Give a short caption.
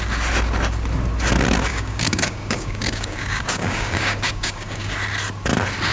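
Fingers pressing and rubbing a rubber inner-tube patch down onto a cemented bicycle inner tube so that it bonds: faint, irregular scratchy rubbing with small clicks and scrapes.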